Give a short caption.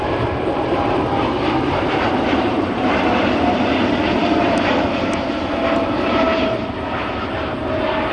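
Boeing 777 airliner's twin jet engines at takeoff power as it climbs out: a loud, steady roar with a whine that slowly falls in pitch as the plane passes and moves away.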